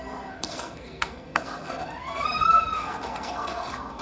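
A steel ladle stirs and scrapes a thick, simmering corn gravy in a steel kadai, with a few sharp clinks of metal on metal. About one and a half seconds in, a high-pitched tone rises and then holds for about a second, louder than the stirring.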